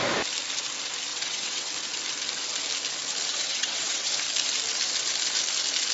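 Steady machine-room noise, cut off about half a second in, then an even hiss from a stream of fine white grain pouring into a round stainless mixing tub.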